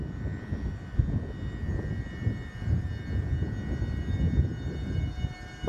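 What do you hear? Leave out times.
Class 88 bi-mode locomotive moving slowly on its diesel engine.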